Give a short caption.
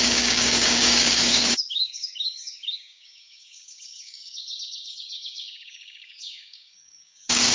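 Venison tenderloin searing in a very hot pan of olive oil.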